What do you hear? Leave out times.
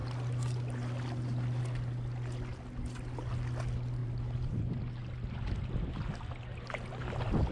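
Kayak paddles dipping and splashing in the water.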